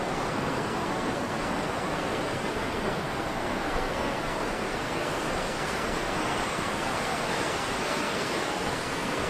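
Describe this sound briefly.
Atlantic surf breaking and washing up a sandy beach: a steady, dense rush of waves.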